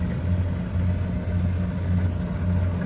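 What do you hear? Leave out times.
A Chinese-made tracked rice combine harvester runs while cutting rice, its engine humming low with an even pulse.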